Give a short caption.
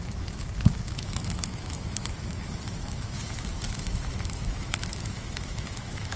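Wood campfire burning, with frequent sharp crackles and pops over a low steady rumble of the flames.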